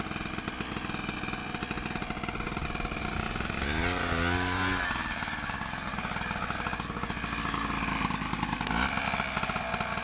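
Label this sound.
buggy engine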